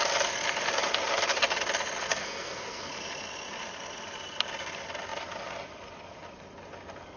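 Small electric motor and gears of a toy remote-control race car whirring as it drives off over asphalt, loudest at first and fading away over the next several seconds, with a few light clicks.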